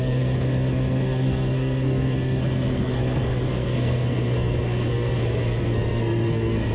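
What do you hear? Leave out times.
Car engine running hard while lapping a circuit, its pitch holding.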